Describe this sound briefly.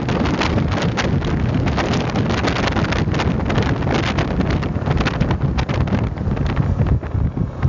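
Wind buffeting the microphone of a camera mounted on a Yamaha motorcycle's handlebars, over the bike's engine running at a steady road speed.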